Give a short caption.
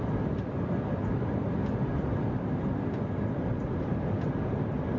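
Steady airliner cabin noise in flight: the low rush of the engines and airflow.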